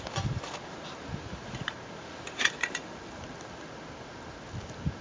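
A metal canteen cup clinks as it is set down, then a few faint sharp ticks about two and a half seconds in and some dull low thumps near the end.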